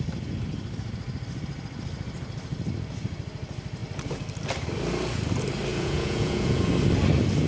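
Wind buffeting a helmet headset microphone on a moving motorcycle, a fluttering low rumble with the engine running underneath. The rumble grows louder about five seconds in.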